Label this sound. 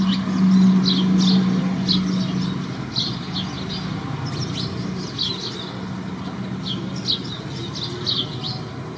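bird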